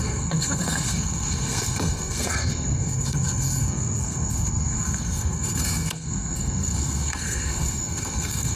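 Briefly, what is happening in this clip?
Steady, high-pitched insect trilling. Over it come several sharp clicks and knocks scattered through, as sections of a carbon paddle shaft are handled and fitted together.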